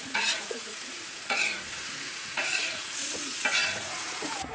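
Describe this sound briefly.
Metal spatula scraping and turning shredded parotta on a large iron pan, the food sizzling in the oil.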